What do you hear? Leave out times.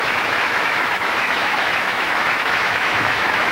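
Studio audience applauding steadily, many hands clapping together.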